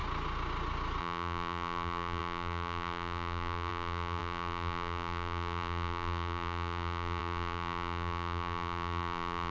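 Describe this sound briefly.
Case backhoe loader's diesel engine running steadily at close range.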